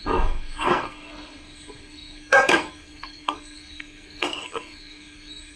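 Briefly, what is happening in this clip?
Steel spoon clinking and scraping against a plastic bowl while stirring a thick melted soap and aloe vera gel mixture.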